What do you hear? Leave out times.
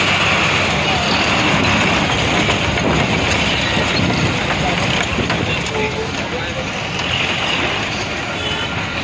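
Steady engine and road noise of an MSRTC Ashok Leyland ordinary bus under way, heard from a seat by an open window.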